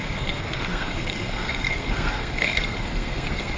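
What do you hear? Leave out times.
Choppy salt water lapping and splashing against a kayak's hull close to the microphone, a steady wash with a few sharper splashes.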